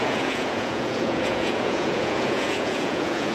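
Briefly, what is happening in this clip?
MotoGP racing motorcycle engines heard as a loud, steady din, with faint engine pitches wavering up and down.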